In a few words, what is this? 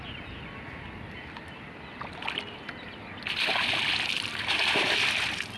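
net splashing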